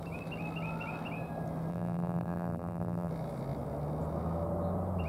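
Low steady hum of a vehicle engine, shifting in pitch near the end. Over it come two quick runs of about six short, high bird call notes, one about half a second in and one at the very end.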